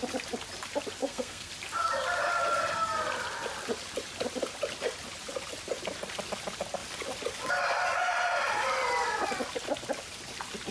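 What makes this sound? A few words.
rooster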